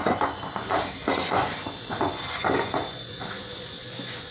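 Hand mixing dry flour, gram flour and chopped fenugreek leaves with oil in a stainless steel bowl: irregular soft scrapes and taps against the bowl for about three seconds, then only a faint steady hiss with a thin high whine.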